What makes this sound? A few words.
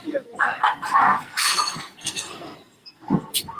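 bowling pins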